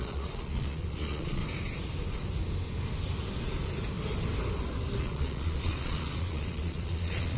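Double-stack intermodal freight cars rolling slowly past: a steady rumble of wheels on rail with a hiss above it, and a few sharp clicks near the end.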